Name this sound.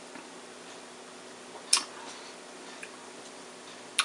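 clicks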